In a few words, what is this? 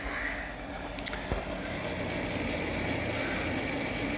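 machine hum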